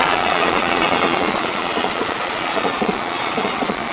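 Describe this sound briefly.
A long JR Freight container train passes at speed.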